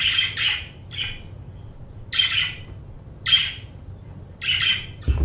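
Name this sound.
bird call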